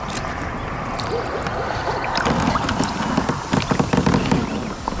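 Water splashing and sloshing beside a kayak as a hooked bass is fought close to the boat; the splashing turns busier and louder from about halfway through.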